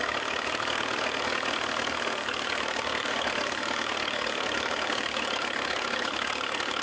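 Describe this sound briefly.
Engine of a vintage steel-wheeled tractor running steadily under load while pulling a plough.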